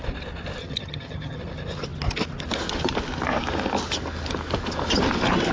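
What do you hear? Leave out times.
Mountain bike riding down a rough trail: tyres on dirt and stones with many quick knocks and rattles from the bike.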